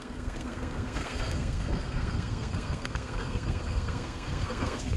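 Wind rushing over the bike-mounted camera's microphone and mountain bike tyres rolling over a dry dirt trail at speed: a steady, rough rumble.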